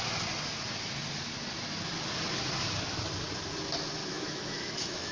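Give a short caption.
Honda Vario 125 scooter engine running steadily, with sharp clicks at irregular intervals over it.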